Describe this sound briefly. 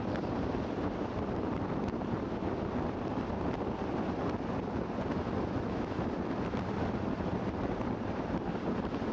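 Steady wind rushing over the microphone of a camera mounted on a moving vehicle's bonnet, mixed with the vehicle's road and engine noise.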